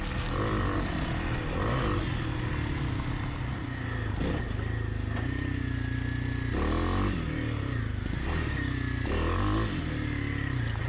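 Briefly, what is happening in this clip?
Four-stroke single-cylinder dirt bike engine under way on a trail, its pitch rising and falling again and again as the throttle is worked.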